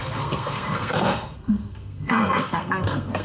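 Metal spatula scraping and clinking in a wok of fried rice, with cookware and dishes clattering; a few sharp clanks, the loudest a little over two seconds in, then lighter clinks.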